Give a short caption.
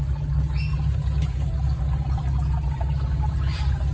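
Shallow floodwater running and trickling steadily over a concrete path and into a drain grate.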